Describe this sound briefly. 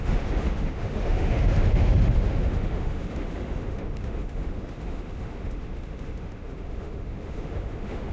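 Wind buffeting the microphone.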